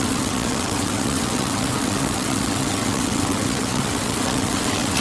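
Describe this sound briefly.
The Tuula II water bus's engine running steadily, a constant low drone.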